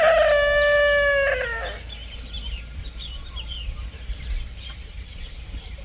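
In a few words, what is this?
rooster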